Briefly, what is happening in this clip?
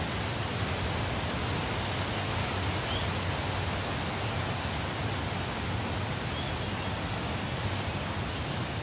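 Forest stream running over rocks: a steady rush of flowing water, with a few faint high chirps now and then.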